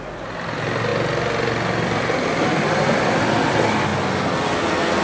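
An engine running close by, getting louder about half a second in and then holding steady.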